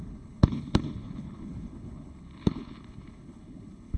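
Aerial fireworks shells bursting: two sharp bangs a third of a second apart in the first second, another near the three-second mark, and a duller thump near the end, with a low rumble between the bangs.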